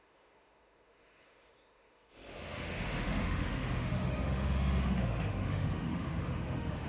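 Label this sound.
road traffic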